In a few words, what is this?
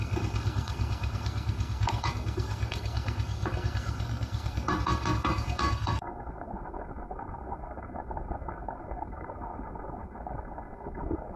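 boiling pot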